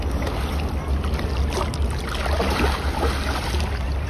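Water splashing as a big hooked fish thrashes at the surface, under a steady low rumble of wind on the microphone.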